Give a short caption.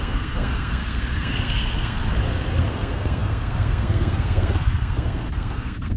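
Street traffic: motorbikes and cars passing on a wet road, over a steady low rumble.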